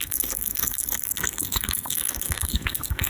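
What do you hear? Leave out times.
Hedgehog chewing a boiled quail egg close to the microphone: many quick wet clicks of its mouth and jaws.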